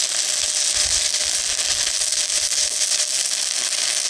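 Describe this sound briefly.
An E6010 stick electrode arc welding steel on DC: a steady, crackling hiss with fine crackles throughout.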